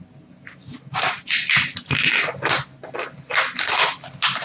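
Plastic wrapping crinkling and tearing in a run of irregular short crackles as a sealed hockey card box is opened, starting about a second in.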